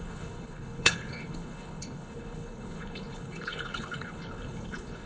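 A sharp clink of china about half a second in, then tea trickling from a pot into a cup for a couple of seconds from about two and a half seconds in.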